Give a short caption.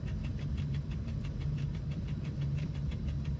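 Cab noise of an electric freight locomotive under way: a steady low rumble.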